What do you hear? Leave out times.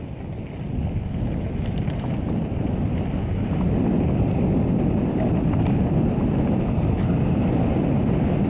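Wind rushing over the microphone of a camera on a mountain bike moving fast down a dirt trail, over the low rumble of the tyres.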